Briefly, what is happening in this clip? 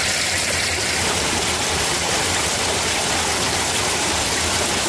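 Running water of a stream flowing steadily, a continuous rushing and trickling.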